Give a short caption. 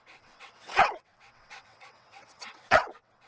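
Rubber pig squeeze toy squeezed by hand over and over, giving about ten short squeaky oinks.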